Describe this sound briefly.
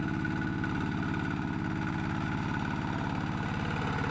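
Kubota single-cylinder diesel engine of a two-wheel walk-behind tractor running steadily under load as it pulls a loaded rice trailer through deep mud.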